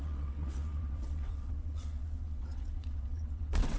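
Truck engine idling with a steady low rumble, and a loud thud of the truck door shutting near the end.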